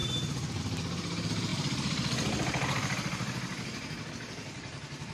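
A small motor vehicle's engine running with a steady, rapid pulse. It grows louder to a peak about halfway through, then fades as it passes by.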